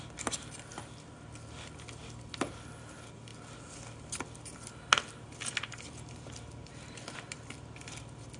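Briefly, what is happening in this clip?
A flat utensil stirring wet-mixed dog kibble in a bowl: scattered clicks and scrapes of the kibble and the utensil against the bowl, over a steady low hum.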